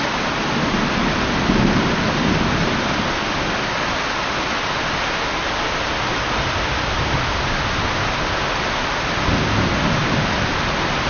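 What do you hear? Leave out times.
Steady heavy rain hiss with repeated rolls of thunder.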